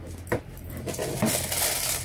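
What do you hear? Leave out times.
Handling sounds of a cardboard gift box being unwrapped: a ribbon pulled off, the lid lifted and tissue paper rustling, with scattered light knocks.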